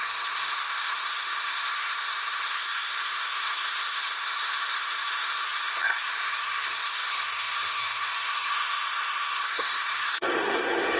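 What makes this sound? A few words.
hair dryer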